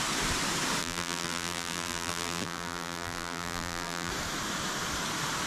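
Small waterfall cascading over rock slabs into a pool: a steady rushing hiss of falling water, which drops to a quieter, softer rush a little under two and a half seconds in.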